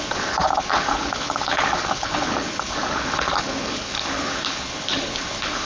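Footsteps on a gritty concrete floor: faint, scattered scuffs and crunchy clicks, bunched together in the first couple of seconds, then a few isolated ticks.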